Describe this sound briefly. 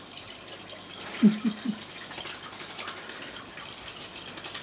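Water trickling and splashing steadily as it spills from basin to basin of a stone cascade garden fountain.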